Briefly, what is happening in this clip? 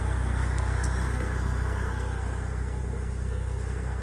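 Tractor engine running steadily, driving a hydraulic orchard sweeper whose rotating head throws leaves and soil.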